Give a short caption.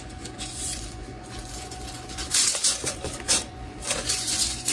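Scattered clicks and clinks of tools and steel being handled over a steady shop hum.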